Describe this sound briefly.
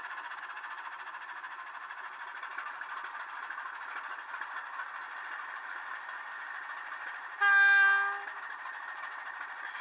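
Model diesel locomotive's DCC sound decoder playing a recorded Class 15/16 diesel engine through a small bass-enhanced speaker.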